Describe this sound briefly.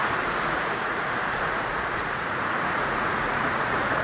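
Steady roar of ocean surf breaking on the reef.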